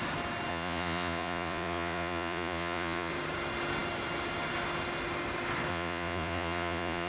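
Steady machinery noise from an HVAC duct production line running, a constant hum with a steady tone through it.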